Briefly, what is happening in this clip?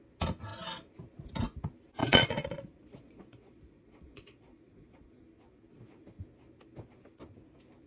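Stainless steel ladle clinking and scraping against a steel pot and a large glass jar as radish pickle is spooned into the jar. The clinks are irregular.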